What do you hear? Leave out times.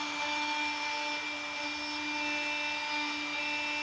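Houf Robotic CNC router milling black plastic sheet with an end mill: a steady spindle whine of several held tones over the rasp of the cutter chipping the plastic.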